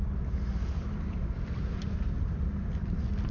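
A boat's engine droning steadily at low pitch, with wind rumbling on the microphone and a few light handling clicks.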